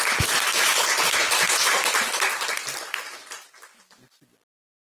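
Audience applauding, a dense patter of many hands clapping that fades out about three and a half seconds in.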